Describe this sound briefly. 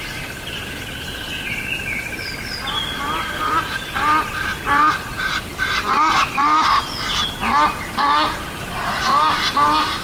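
Birds calling.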